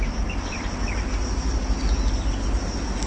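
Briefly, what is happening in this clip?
Steady high-pitched insect chorus.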